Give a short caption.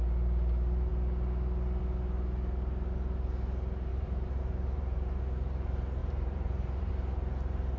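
John Deere Gator utility vehicle driving, heard from inside its cab.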